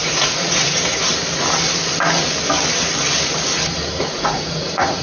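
Onion-tomato masala with freshly added powdered spices sizzling in oil in a kadai while a spatula stirs and scrapes it, with a few sharp clicks of the spatula against the pan, the loudest about two and five seconds in.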